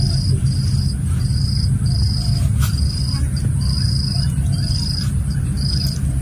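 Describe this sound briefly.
Outdoor insect chorus.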